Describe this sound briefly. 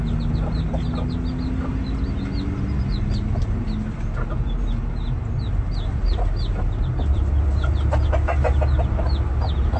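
Chicks peeping continuously in short, high, falling cheeps, with hens clucking now and then, over a steady low rumble.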